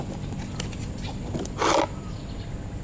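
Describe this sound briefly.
Light plastic clicks and knocks as a plastic lunch box and its plastic forks and spoons are handled: a handful of separate taps.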